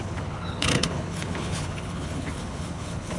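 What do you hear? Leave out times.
Handling knocks and clicks in a small fishing boat over a steady low hum.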